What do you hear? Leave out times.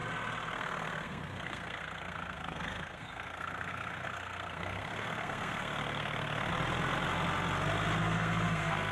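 Kubota M6040 SU tractor's diesel engine running under load as its front blade pushes soil.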